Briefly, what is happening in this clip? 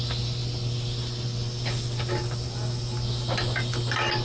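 TIG welding arc on a broken exhaust stud in an aluminium cylinder head.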